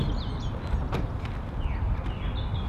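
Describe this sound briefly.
Outdoor ambience with birds calling and chirping in short scattered calls.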